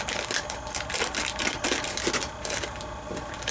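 Scissors snipping open a crinkly blind packet holding a mystery mini figure, and the packaging crackling and rustling as it is handled and pulled apart: a quick, irregular run of clicks and crinkles.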